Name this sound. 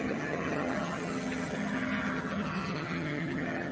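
car engine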